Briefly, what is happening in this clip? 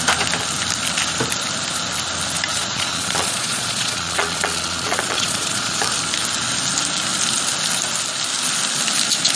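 Whole trout frying in plant-based butter and grapeseed oil in a cast iron skillet.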